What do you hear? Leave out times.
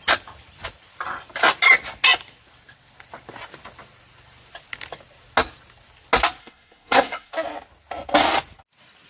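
Irregular hollow knocks and clatter of green bamboo poles being handled, set in place and worked with a machete, with a few longer scraping or rustling stretches between the knocks.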